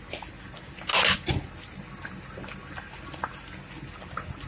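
Tamarind and jaggery chutney simmering in a pan, small bubbles popping now and then, with one short louder knock about a second in.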